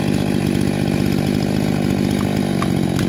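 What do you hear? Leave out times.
Gasoline chainsaw cutting into a pine trunk.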